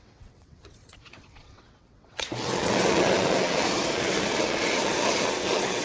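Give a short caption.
A single sharp knock.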